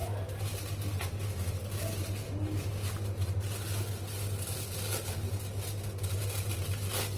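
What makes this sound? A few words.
kitchen handling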